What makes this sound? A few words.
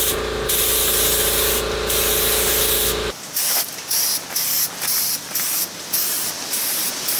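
spray gun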